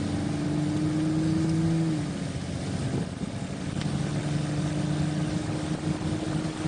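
A vehicle engine running steadily with a low drone. Its pitch eases down a step about one and a half seconds in, then holds level.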